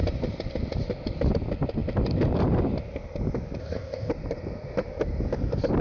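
Longboard wheels rolling over a concrete sidewalk: a continuous rough rumble with many sharp clicks, easing off in the middle and growing louder again near the end.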